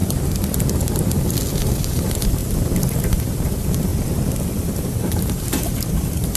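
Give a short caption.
Wood fire crackling, with irregular sharp pops and snaps over a low steady rumble of the flames.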